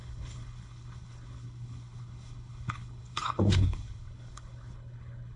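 Small clicks of a screwdriver and metal parts as a Suzuki Bandit 1200 vacuum fuel petcock is taken apart by hand, over a steady low hum. A short thump comes a little past three seconds in.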